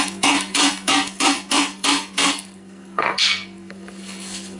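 A hammer rapping the handle of a screwdriver set into a rust-seized bolt in a moped engine's crankcase: about eight quick, sharp strikes, about three a second, for the first two and a half seconds, then a scrape and a softer knock a little after three seconds. A steady low hum runs underneath.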